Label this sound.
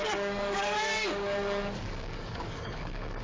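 air horn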